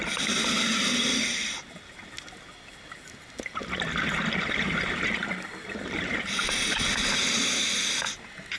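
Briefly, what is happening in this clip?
A scuba diver breathing through a regulator underwater.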